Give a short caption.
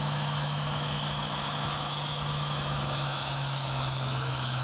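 International Harvester turbocharged diesel tractor engine running hard at a steady pitch under full load, pulling a weight-transfer sled.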